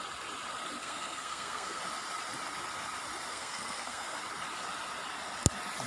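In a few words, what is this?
ambient noise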